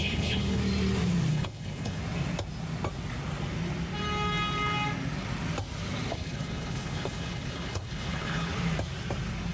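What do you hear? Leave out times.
Heavy meat cleaver chopping through rabbit meat and bone on a wooden chopping block, sharp chops at irregular intervals. Behind it runs steady traffic noise, and car horns honk several times.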